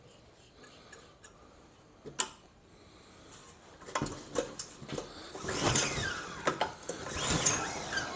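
Hands handling a small horizontal-shaft engine and its rubber fuel hose on a table: a single click, then about halfway in a busy run of clicks, light knocks, rustling and short squeaks from plastic and hose being worked.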